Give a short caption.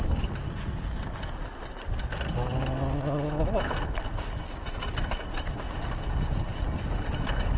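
Mountain bike ridden over a rough dirt track.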